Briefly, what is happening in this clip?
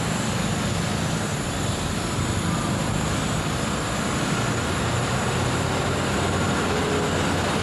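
Steady rumbling noise with a hiss, with no distinct event standing out.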